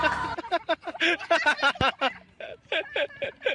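A person laughing in a quick run of short pulses, about five a second, after a brief moment of speech.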